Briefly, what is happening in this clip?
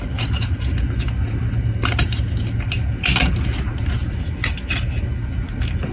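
Scattered small clicks and scrapes of hard plastic as the circuit board of a Ring alarm contact sensor is worked back into its plastic housing with a small metal tool, the board not going in easily.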